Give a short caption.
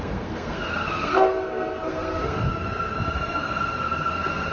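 CSX diesel freight locomotive's air horn sounding a series of long and short blasts, about seven in all, over the steady rumble of the train on street-running track.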